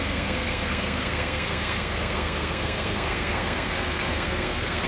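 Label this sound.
threshing machine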